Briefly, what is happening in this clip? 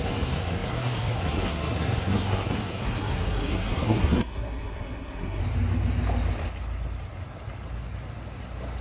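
4x4 vehicles driving slowly through deep water in a flooded stone tunnel.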